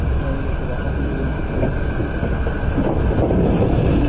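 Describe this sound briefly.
A train dressed as Thomas the Tank Engine runs slowly into the station over a steady low hum.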